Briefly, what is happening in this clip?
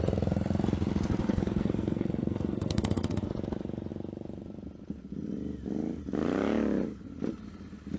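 Scrambler-style motorcycle engine running and being ridden off, its pitch climbing and falling again in several revving surges as the throttle is opened and closed.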